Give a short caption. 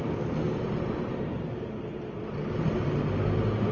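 Scania DC9 five-cylinder diesel engine and ZF Ecomat automatic gearbox of a Scania K230UB single-deck bus under way, heard from inside the cabin, with a faint rising gearbox whine.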